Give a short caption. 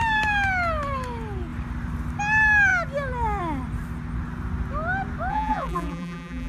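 A small dog whining and squealing in short, repeated high-pitched cries that rise and fall in pitch, coming in clusters with short pauses: the excited whining of a dog held waiting to run. A steady low hum runs underneath.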